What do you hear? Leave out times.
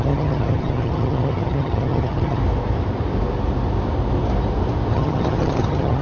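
Steady engine drone and road rumble heard inside the cab of a semi-truck cruising on the highway, with a faint steady hum over it.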